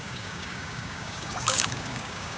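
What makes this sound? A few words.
bird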